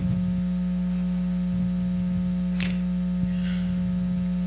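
Steady low electrical hum, with one faint tick about two and a half seconds in.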